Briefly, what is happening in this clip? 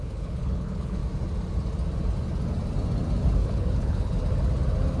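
Inside the cabin of a 1986 Jeep Grand Wagoneer with its AMC 360 V8 pulling away and gathering speed.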